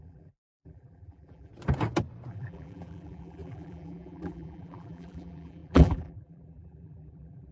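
Car door heard from inside the cabin: a latch click-clack about one and a half seconds in as it opens, then a loud single slam about four seconds later as it shuts, over a steady low hum in the car.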